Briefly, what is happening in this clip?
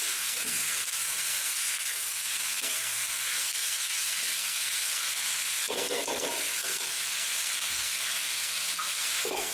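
Chopped onions, tomatoes and spices sizzling in oil in a wok as a spatula stirs and scrapes them around the pan. There is a steady hiss, with a few louder scrapes scattered through it.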